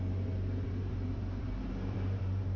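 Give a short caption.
Steady low mechanical drone with a constant pitch and no revving, from the machinery running in a chassis dyno room.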